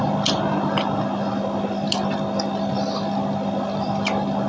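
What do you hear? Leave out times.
Close-up mouth sounds of eating sauce-soaked fried tofu by hand: wet chewing and a handful of short sharp clicks and smacks scattered through, over a steady low hum.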